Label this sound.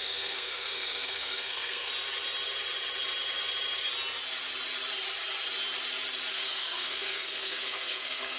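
power tool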